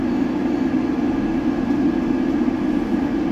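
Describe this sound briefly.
Phrozen Shuffle resin 3D printer running mid-print: a steady fan hum.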